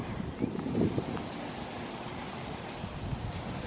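Wind blowing across the camera microphone, an uneven low rumble.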